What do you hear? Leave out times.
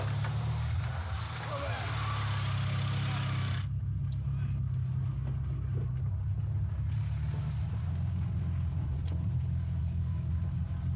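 Fiat 126p's small air-cooled two-cylinder engine labouring in deep mud, its pitch rising and falling as it is revved.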